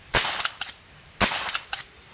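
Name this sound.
air shotgun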